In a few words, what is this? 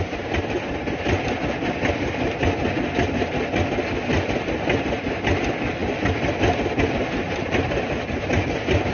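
boat engine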